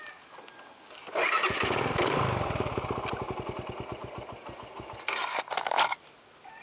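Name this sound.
motorcycle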